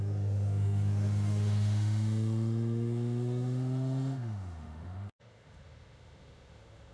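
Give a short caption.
Motorcycle engines on a twisting road, in clips joined by two abrupt cuts.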